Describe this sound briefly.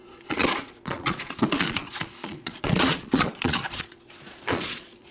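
Foil-wrapped trading card packs crinkling and rustling in irregular bursts as a stack of them is handled and set down on a table.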